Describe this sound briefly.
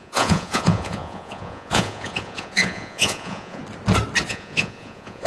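A badminton rally.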